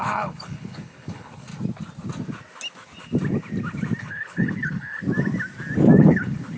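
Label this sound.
dog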